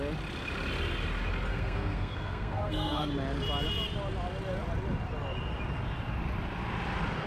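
Busy city road traffic: car, auto-rickshaw and motorbike engines running together in a steady low rumble, with people's voices close by, near the start and again midway.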